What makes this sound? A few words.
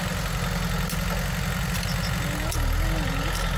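tractor engine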